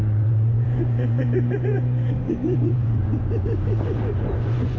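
A small boat's motor running steadily underway, a constant low hum with a brief wobble about halfway through, with voices talking over it.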